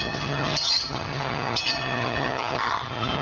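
A steel spoon clinking and scraping on an iron tawa as seeds are stirred and dry-roasted: several metallic strikes about a second apart, each leaving a short ringing.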